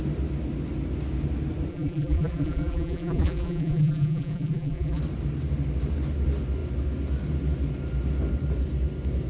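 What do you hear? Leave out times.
Korail Mugunghwa passenger train running at speed, heard from inside the coach: a steady low rumble.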